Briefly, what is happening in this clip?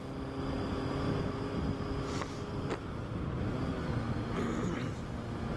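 Honda CBR600RR sportbike's inline-four engine running at a steady cruising speed under heavy wind rush, heard from the rider's mounted camera.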